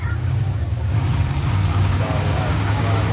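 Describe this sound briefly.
Monster truck engine running loud and low, with its pitch rising and falling as it is revved a couple of times, over crowd voices.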